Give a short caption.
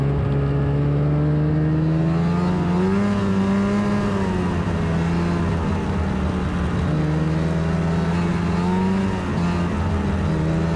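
Snowmobile engine running at trail speed, its pitch rising and falling as the throttle is worked.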